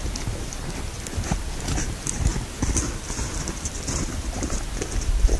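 Elk walking through deep snow, their hooves crunching in irregular footfalls, over a steady low rumble of wind on the trail camera's microphone.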